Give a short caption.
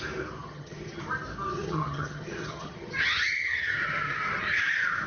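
Young goat kid bleating.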